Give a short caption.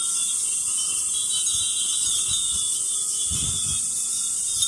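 Steady chorus of cicadas, with glass furin wind chimes tinkling now and then in the breeze.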